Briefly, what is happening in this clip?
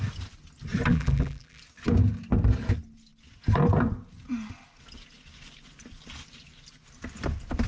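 Water dripping and trickling under a kitchen sink, with irregular knocks and clunks of the drain plumbing being handled.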